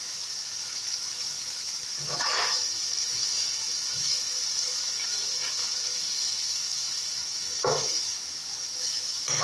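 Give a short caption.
Scrambled eggs sizzling quietly and steadily in a metal frying pan.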